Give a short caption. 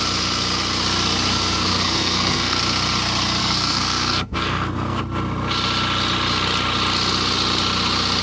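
Captain 25 hp mini tractor's diesel engine running steadily under load as it drives a rotavator through the orchard soil, a constant drone with no change in pitch.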